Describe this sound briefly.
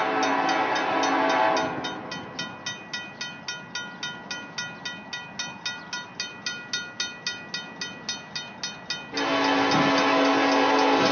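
A RACO mechanical crossing bell rings in rapid, even strikes while the lead Ferromex locomotive of a freight train sounds its multi-note horn in the grade-crossing pattern: long, long, short, long. After the last blast the locomotives pass close by with a loud rumble of engines and wheels on the rails.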